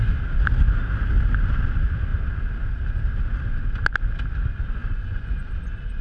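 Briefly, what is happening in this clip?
Yamaha FZ6R 600cc inline-four motorcycle engine running steadily on the move, heard with wind and road noise.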